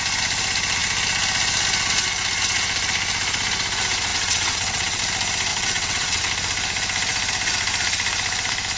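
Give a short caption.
Small engine of a ride-on wheat reaper running steadily as the machine cuts through standing wheat.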